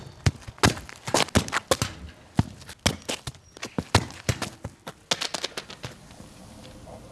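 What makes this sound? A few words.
taps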